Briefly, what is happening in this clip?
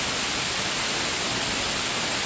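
Heavy downpour: the steady, dense hiss of rain pouring down and splashing on the ground.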